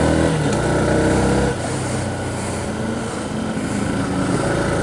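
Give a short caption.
Motorcycle engine heard from the rider's own bike, rising in pitch under acceleration and dropping back at each gear change, several times over, with road and wind noise.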